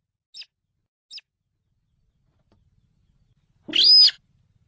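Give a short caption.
Buff-banded rail (sintar) calls played as a hunting lure recording. The calls are loud, separate and squeal-like.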